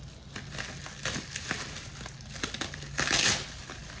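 Crinkling of wrapping or packaging being handled: scattered rustles, with one louder crinkle about three seconds in.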